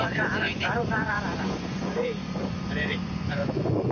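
Motorcycle engine running steadily as a low hum while two men's voices talk over it.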